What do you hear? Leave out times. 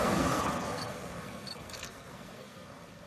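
Siemens class 189 electric locomotive running light through a station.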